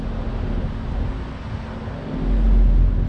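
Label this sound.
traffic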